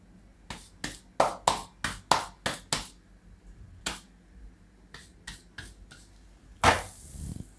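Hands patting jowar (sorghum) dough into a rotlo flatbread between the palms: a run of quick, sharp slaps about three a second, then a few fainter pats. Near the end comes one louder slap as the rotlo is laid on the clay griddle.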